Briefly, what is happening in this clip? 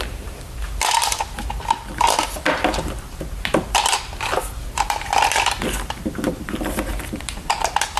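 Hard plastic toy pieces being handled and fitted together: the hollow body and back-piece of a Playskool Mrs. Potato Head give an irregular run of sharp clicks, taps and light scrapes.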